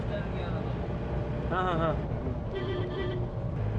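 Inside the cab of a Force Tempo Traveller van under way: a steady low drone of its diesel engine and road noise, with a brief burst of voice about halfway through.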